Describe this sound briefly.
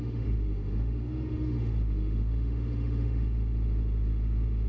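Turbocharged VW 1.8T 20-valve four-cylinder engine of a VW T4 Transporter, heard from inside the cab as the van pulls away at low speed, revs rising and falling.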